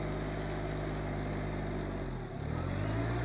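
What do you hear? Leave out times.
Rural King RK24 subcompact tractor's diesel engine running steadily under working throttle.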